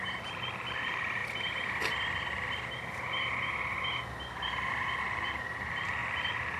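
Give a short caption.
Night chorus of calling frogs: a steady buzzing trill that breaks off briefly a few times, with rapid short chirps repeating above it.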